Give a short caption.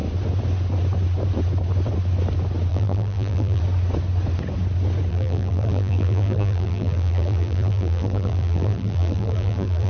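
Motor yacht's engine running steadily under way, a constant low drone, with wind buffeting the microphone.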